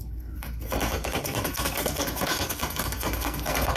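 A tarot deck being shuffled by hand: a rapid, uneven run of crisp card clicks, starting about half a second in.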